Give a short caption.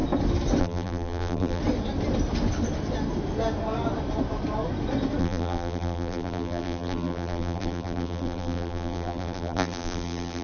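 Interior rumble of a moving city transit vehicle, steady and loud.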